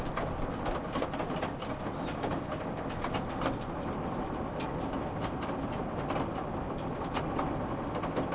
Raining on a roof window recordet with my Zoom H4n Pro field recorder